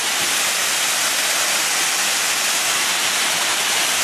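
Waterfall rushing with a loud, steady hiss of falling water.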